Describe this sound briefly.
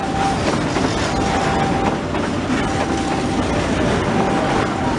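A level crossing alarm dings steadily in two alternating tones throughout.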